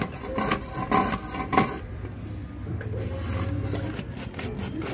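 Fish scales being scraped off a large fish with a serrated metal scaler: quick rasping strokes, about three a second, turning to softer scraping about two seconds in.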